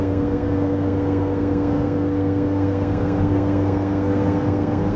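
Vehicle interior noise at highway speed: a steady drone of road, tyre and engine noise with a constant low hum.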